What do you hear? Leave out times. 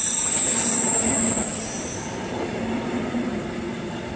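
Siemens Taurus electric locomotive hauling a double-deck regional train past.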